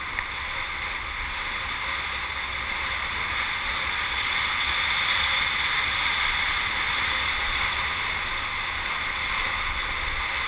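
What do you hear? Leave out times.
Wind rushing over the microphone of a camera moving fast downhill. It is a steady hiss and rumble that swells with speed.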